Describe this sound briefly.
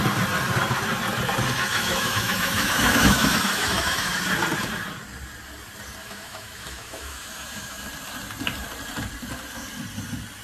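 Hornby R2359 Black 5 OO gauge model steam locomotive running round a layout loop on DC: a steady whirr of its small electric motor and the rattle of its wheels on the track.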